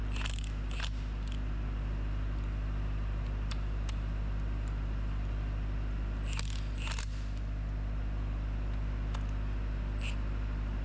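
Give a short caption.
Scattered metal-on-metal clinks and short rattles from wrenches and fittings being worked on a Detroit Diesel 4-71 cylinder head, a few coming in quick pairs, over a loud, steady low hum.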